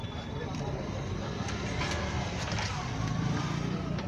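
Steady low rumble of background traffic with indistinct voices and a few light clicks.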